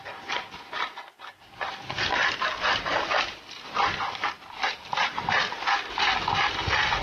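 Hand salt grinder being twisted, its grinding head crunching salt crystals in a rapid run of gritty clicks, about four a second, louder from about one and a half seconds in.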